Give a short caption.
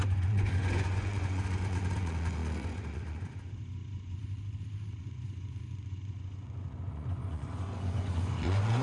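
Snowmobile engine idling steadily just after starting.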